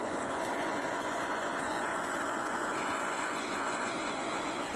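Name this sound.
gas torch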